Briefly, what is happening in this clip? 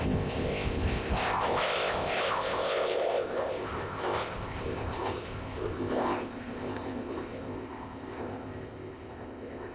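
Navy EA-18G Growler's twin jet engines passing on a touch-and-go. A high whine wavers over the roar early on.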